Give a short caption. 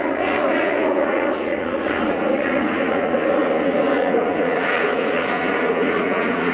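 Lockheed Martin F-22 Raptor's twin Pratt & Whitney F119 turbofan jet engines running in flight: a loud, steady jet roar as the fighter climbs, with a few faint tones sliding slowly lower.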